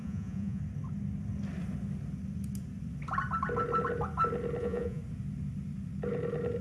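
Skype video-call ringtone ringing twice, each ring a short two-part tone pattern, with a pause of about a second between rings: a video call is being placed.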